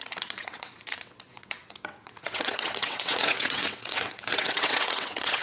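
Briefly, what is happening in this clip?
Disposable plastic piping bag crinkling and rustling in long bursts as it is filled with white royal icing and squeezed.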